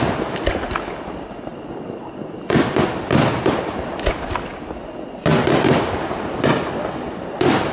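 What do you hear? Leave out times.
Aerial firework shells bursting in quick clusters of sharp bangs, several at a time.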